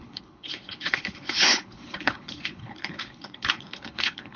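Christmas wrapping paper being folded and creased by hand around a small box: a run of quick, irregular clicks and taps, with a short rustle of paper about one and a half seconds in.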